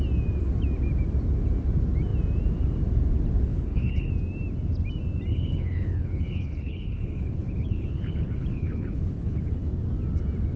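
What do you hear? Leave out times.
Small birds chirping and twittering in short, repeated high phrases, over a steady low background rumble.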